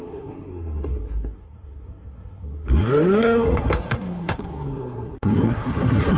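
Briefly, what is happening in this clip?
Modified BMW F-chassis 3 and 4 Series exhausts, running valved sport axlebacks or catless downpipes, revved in one quick blip after another, each rising and falling in pitch.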